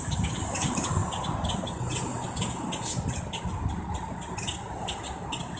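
City bus engine running, a steady low rumble, with many short high ticks over it.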